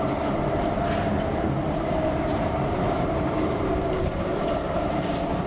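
Drive machinery of a river-crossing cable chair lift running, a loud steady mechanical drone holding one constant pitch.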